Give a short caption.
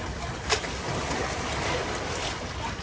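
Sea waves washing and water sloshing around a swimmer, with wind buffeting the microphone as a steady low rumble. A few short sharp clicks cut through.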